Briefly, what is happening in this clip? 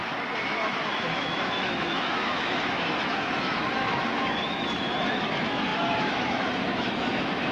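Ballpark crowd noise.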